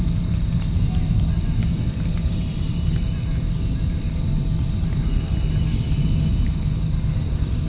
Soundscapes > Nature
AMBForst-Summer Mammoth Cave National Park, Early Morning Forest, 6AM QCF Mammoth Cave Sony M10
A Forest in Mammoth Cave National Forest, Summer, Early Morning, 6AM, birdsong, gunshot, critters